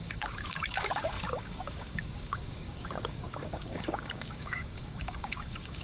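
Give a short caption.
Fish thrashing in shallow muddy water, giving a scatter of small irregular splashes and slaps over a steady high-pitched background buzz.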